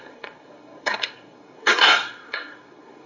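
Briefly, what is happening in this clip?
A scattering of short metallic clinks and taps from the steel nuts, bolts and threaded-rod adjusting screw of a homemade ball-bearing linear bearing as the adjusting screw is turned by hand.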